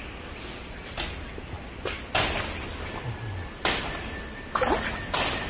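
Crickets chirring in a steady high drone, with about half a dozen faint sharp clicks or knocks spread through it, the loudest near the end.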